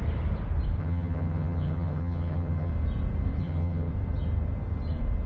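City street ambience heard while walking: a steady low rumble, with faint short high chirps scattered through it.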